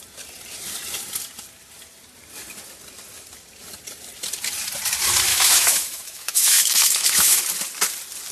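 Rustling and crackling of wet dead leaves and debris being stirred, with a few sharp clicks. It starts about four seconds in and is loudest near the end.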